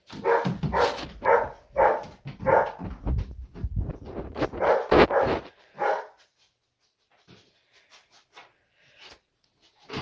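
Small dog barking in a quick run of about a dozen short barks, which stop about five and a half seconds in; faint small scuffling sounds follow.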